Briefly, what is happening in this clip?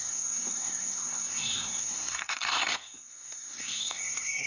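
Insects trilling steadily on a high note.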